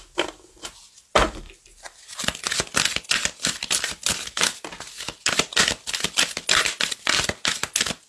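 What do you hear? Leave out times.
A deck of oracle cards being shuffled by hand: runs of quick papery clicks and swishes as the cards slide and slap against each other, with short pauses between runs.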